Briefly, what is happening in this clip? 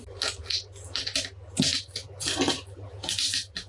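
Precision screwdrivers clicking and clattering against each other and a plastic case as they are handled, in quick irregular clicks over a steady low hum.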